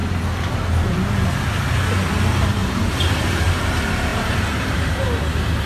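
Steady low rumble of background noise like road traffic, with indistinct voices faintly under it.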